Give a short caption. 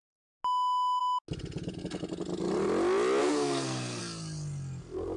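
Small four-stroke single-cylinder engine of a 70cc semi-automatic pit bike, revved up and down in place several times.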